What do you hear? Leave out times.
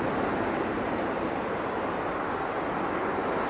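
Jet airliner engines, loud and steady throughout.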